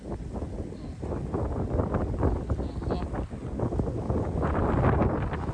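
Wind buffeting the microphone: a rumbling, gusting noise that grows louder over the last couple of seconds.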